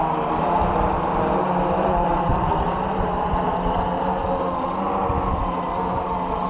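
AEE AP10 Pro quadcopter's electric motors and propellers buzzing steadily as it hovers and flies low, the pitch wavering slightly as the motors adjust.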